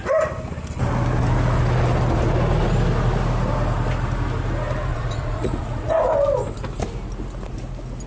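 A dog barks once at the start and again about five and a half seconds in. Between the barks a vehicle passes on the road, its engine hum and tyre noise swelling from about half a second in and fading over several seconds.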